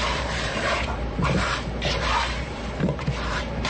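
A hand rubbing and turning raw chicken drumsticks coated in dry spices in a mixing bowl, making a steady rubbing and squishing sound. The drumsticks knock softly against the bowl a couple of times as they shift.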